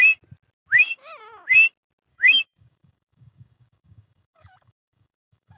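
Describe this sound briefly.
Grey francolin (teetar) giving its loud territorial call.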